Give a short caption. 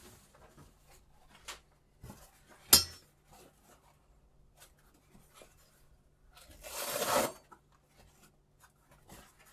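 Paper towel rustling as it is swept along a kitchen knife blade in several separate wiping strokes.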